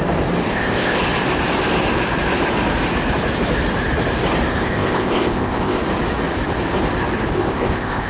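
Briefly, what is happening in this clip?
Electric commuter train running past on a steel truss viaduct, its wheels rumbling on the rails.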